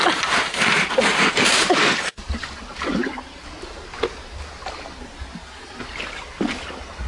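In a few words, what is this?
water splashing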